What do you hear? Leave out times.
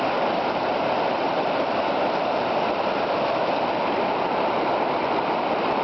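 Whitewater rapids rushing, a loud, steady, unbroken wash of water noise.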